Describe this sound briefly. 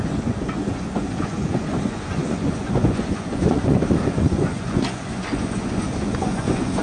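Steam-hauled passenger train rolling past close by, its wheels clattering over the rails in a continuous rumble.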